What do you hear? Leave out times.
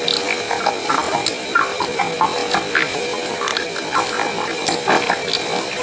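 Water heating and bubbling, with irregular small pops and crackles over a steady hiss and a faint steady hum.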